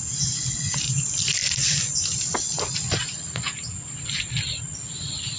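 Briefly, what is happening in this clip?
Insects trilling steadily on one high note over a low hum, with scattered faint clicks and rustles.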